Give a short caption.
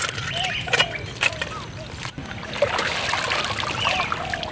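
Water splashing and sloshing as people wade through knee-deep water in a flooded rice paddy.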